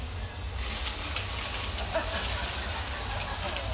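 Vacuum cleaner running with its hose on the floor, a steady hum and hiss, while it picks up shattered glass from the fireplace door; scattered sharp ticks come through from about a second in.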